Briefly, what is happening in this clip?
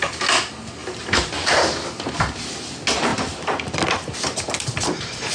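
Scattered knocks, bumps and rubbing from someone moving about and handling things in a small room.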